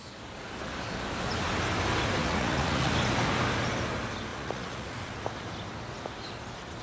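Steady city traffic rumble that fades in and swells, then settles. From about four and a half seconds in come slow, evenly spaced footsteps, roughly one a second.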